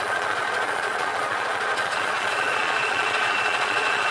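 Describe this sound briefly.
Metal lathe switched on after a couple of clicks.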